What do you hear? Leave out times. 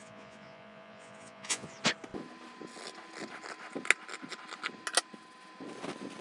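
Scissors cutting through dress-pant fabric.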